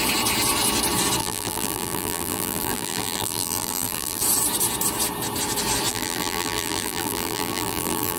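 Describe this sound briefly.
Electric podiatry nail drill running steadily, its burr grinding down a thickened, crusty toenail: a steady motor whine under a gritty grinding hiss that swells and eases as the burr is pressed to the nail.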